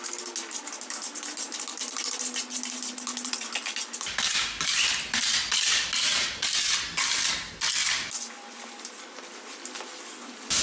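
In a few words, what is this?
grout spreader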